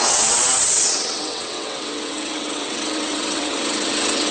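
RedMax BC2300 string trimmer's two-stroke engine running, spinning a newly fitted aftermarket string head. It revs up sharply about half a second in and drops back, then runs steadily.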